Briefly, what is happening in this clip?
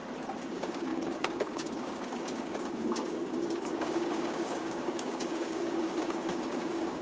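Storm heard from inside a sailboat's cabin: a continuous rushing noise with a steady low hum running through it, swelling and easing, and scattered small clicks and knocks.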